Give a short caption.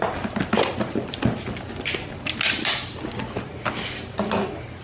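Rustling and a series of sharp knocks and clicks as a laptop, papers and a charger with its cord are packed into a woven tote bag.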